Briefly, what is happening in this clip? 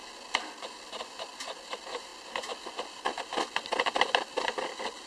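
Irregular small clicks and ticks over a faint steady hiss.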